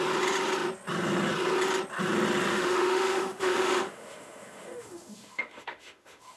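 Lathe tool cutting inside a spinning hollow wooden workpiece: a steady scraping hiss over the lathe's hum, broken by two short pauses. The cutting stops about three and a half seconds in, the hum falls away as the lathe winds down, and a few light knocks follow as the stopped workpiece is handled.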